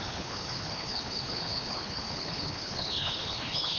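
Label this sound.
songbird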